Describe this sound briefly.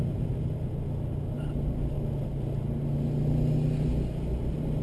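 Subaru WRX's turbocharged flat-four engine driven hard on a race track, heard from inside the cabin.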